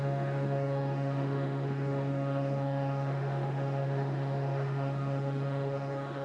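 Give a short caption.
Airboat's engine and large air propeller running at cruising speed.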